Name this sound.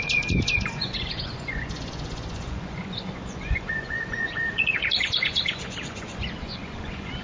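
nightingale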